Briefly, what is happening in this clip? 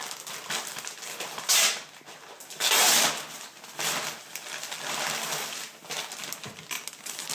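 A plastic packaging bag crinkling and rustling as it is handled and opened.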